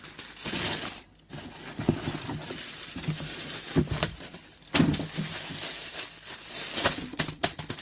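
Crumpled brown kraft packing paper rustling and crinkling as it is pulled out of a cardboard shipping box. Several sharper crackles and knocks come from the handling.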